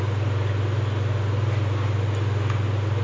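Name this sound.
pouring milk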